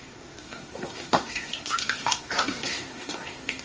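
Bathwater splashing in a plastic baby bathtub as a newborn is washed by hand: a run of short, irregular splashes after a quiet first second.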